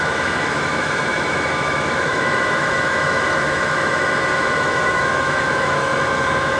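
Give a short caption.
HDPE pipe extrusion line machinery running: a steady mechanical drone with several held whining tones from its motors.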